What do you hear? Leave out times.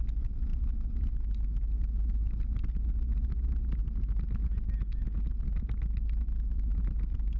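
Steady low rumble of the motor vehicle that carries the camera, driving slowly uphill just ahead of the rider.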